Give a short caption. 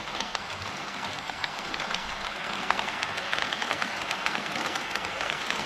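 HO scale model train running on KATO Unitrack.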